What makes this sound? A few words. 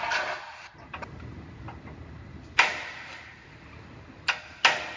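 hand tool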